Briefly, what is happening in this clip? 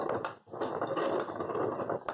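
Metal clatter of a bench vise being closed on a small piece of steel.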